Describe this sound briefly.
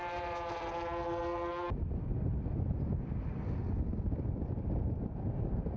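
Racing motorcycle engine heard in short edited segments: first rising in pitch as it revs.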